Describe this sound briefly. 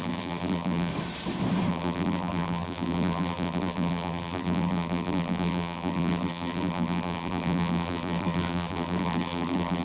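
Passenger train coaches rolling past at close range: a continuous loud rumble with a repeated clickety-clack of wheels over the rail joints.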